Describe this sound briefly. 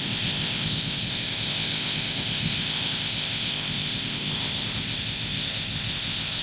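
A jet of water from a garden hose's pistol-grip spray nozzle hissing steadily as it spatters onto bare soil and vegetable beds.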